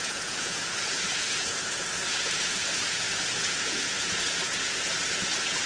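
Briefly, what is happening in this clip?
Heavy rain falling steadily, an even hiss of downpour on leaves and ground.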